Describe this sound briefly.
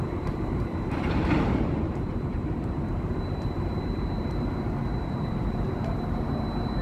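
Steady low rumble of a tugboat's diesel engine working to push a container ship to its berth.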